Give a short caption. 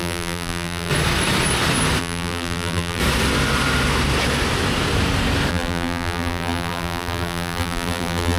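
City street traffic.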